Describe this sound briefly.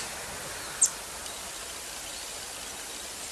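Birds chirping outdoors.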